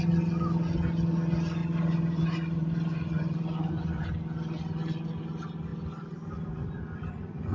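Airliner engines droning steadily as the aircraft climbs away after takeoff, slowly fading as it gets farther off.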